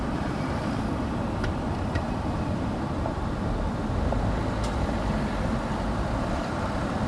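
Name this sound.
traffic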